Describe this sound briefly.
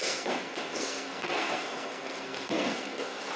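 Sharp slaps and thuds of a karate knife-defence drill: blocks and strikes landing on the attacker and the uniforms snapping. There are about five hits at uneven intervals.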